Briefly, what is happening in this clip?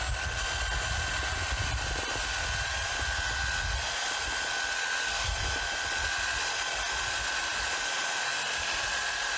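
Corded reciprocating saw cutting through a 4x4 wooden post to finish a notch.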